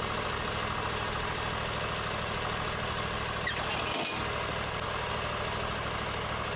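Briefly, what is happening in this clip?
Portable bandsaw mill's engine idling steadily, with a few sharp wooden knocks and clatters as boards are handled on the mill bed.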